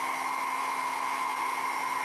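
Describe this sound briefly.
Small travel hair dryer blowing steadily, a rush of air with a steady hum and whine.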